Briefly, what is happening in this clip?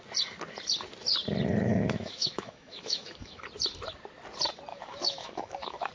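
Basset hound chewing a slice of watermelon.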